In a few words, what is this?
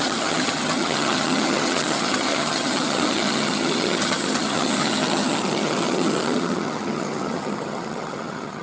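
train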